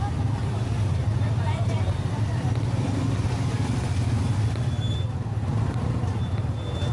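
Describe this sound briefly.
Busy market street: steady motorcycle and car traffic rumble under crowd chatter, with short high horn toots now and then.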